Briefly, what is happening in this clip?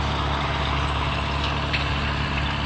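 A steady, low engine-like hum that holds the same pitch throughout, with a faint hiss over it.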